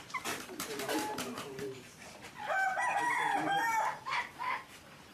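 Chickens clucking, then one loud rooster crow that lasts about a second and a half, starting a little past halfway.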